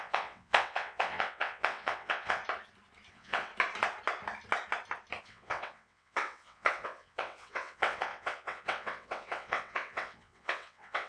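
Chalk writing on a blackboard: quick taps and scratches of the chalk, about five or six strokes a second, in runs with short pauses about two and a half and five and a half seconds in.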